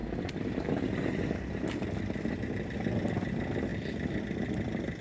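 A motor vehicle's engine running steadily close by, with a faint steady whine from about half a second in.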